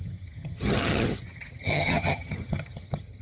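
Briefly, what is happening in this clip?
Plastic trigger spray bottle spritzing.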